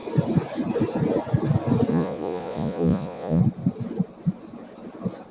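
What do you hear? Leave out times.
Boat motor running steadily as the boat travels.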